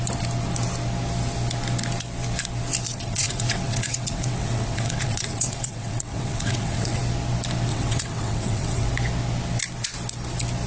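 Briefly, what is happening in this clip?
Reloading a stainless Taurus RT 85S five-shot revolver by hand: scattered metallic clicks and clinks of brass .38 Special cartridges being handled and pushed into the swung-out cylinder.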